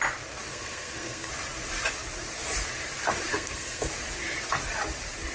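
Slotted wooden spatula stirring and scraping a poha stuffing around a nonstick frying pan, with irregular short scrapes and taps against the pan over a low sizzle.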